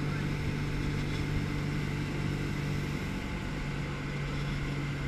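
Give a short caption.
Motorboat engine running steadily while towing a water skier, a constant low hum under the hiss of water and wake.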